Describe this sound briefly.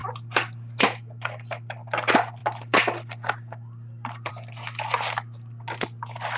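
Hobby box of Upper Deck Ice hockey cards being opened and its foil packs handled: a run of sharp cardboard snaps and clicks, with longer crinkling rustles of foil wrappers a few times, over a steady low hum.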